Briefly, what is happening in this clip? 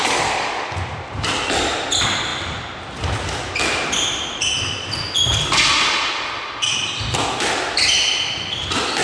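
Squash rally: the ball is struck sharply and smacks off the court walls in a rapid series of hits, with short high squeaks of shoes on the court floor between them.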